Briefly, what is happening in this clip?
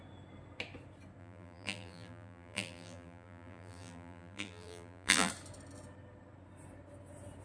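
Kitchen knife tapping sharply on a granite countertop as it chops through a log of dough, a few separate taps.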